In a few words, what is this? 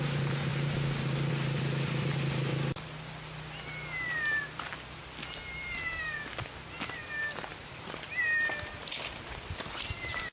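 kitten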